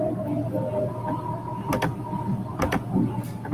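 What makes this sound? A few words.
computer click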